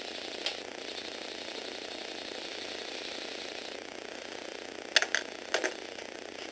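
Small electric motor and Lego Technic gear train whirring as the toy car drives, stopping about three and a half seconds in. A few sharp clicks follow near the end.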